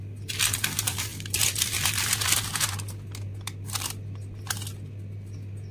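Baking paper crinkling and rustling in a run of crackles from about half a second in, with a few last crackles near five seconds, over a steady low hum.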